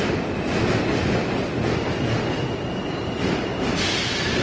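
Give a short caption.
NYC Subway R160B train pulling into a station and slowing to a stop: a steady rumble of wheels on rail.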